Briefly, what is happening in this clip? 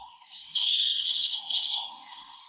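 Wild animal calls.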